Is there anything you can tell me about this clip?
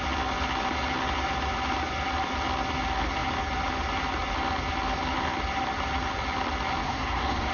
Recording of me pressing the play button on a Casio AS-51R Cassette Player to record the whirring of the motors inside as it plays a cassette, then stopping it with the stop button.
Recorded With a Samsung Galaxy S21, edited with Audacity 2.4.2.